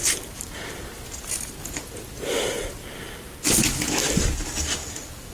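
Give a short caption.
Red-tailed boa striking a rodent inside a cardboard box.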